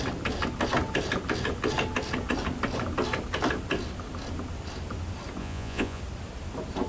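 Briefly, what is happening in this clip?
The exposed inner mechanism of a Jaguar 592 portable sewing machine, needle bar and linkages, clicking and rattling as it is worked through its stroke, so that freshly applied oil reaches the moving joints.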